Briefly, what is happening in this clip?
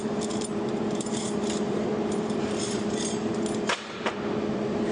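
Rotary rebar bending machine running with a steady hum that breaks off briefly now and then, while ribbed steel reinforcing bars are bent on its turntable. Frequent sharp metallic clanks and knocks of the steel bars against the machine's pins and table.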